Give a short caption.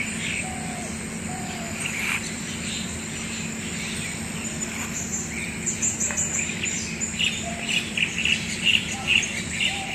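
Forest birds chirping and calling, with many short high chirps and scattered lower short calls over a steady low hum.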